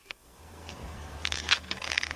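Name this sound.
rustling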